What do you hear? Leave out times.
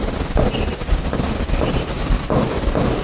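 Pen writing on an interactive smartboard screen: about a dozen faint, irregular taps and short scratches as the strokes are made.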